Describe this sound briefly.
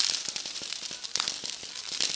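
Fireworks going off in a dense, continuous run of crackling and popping, swelling louder in places.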